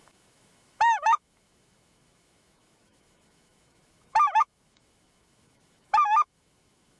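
Three loud two-note goose honks: one about a second in, one near the middle and one near the end, each lasting well under half a second.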